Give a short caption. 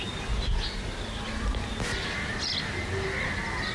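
Wooden spatula stirring and mashing eggplant in a metal wok.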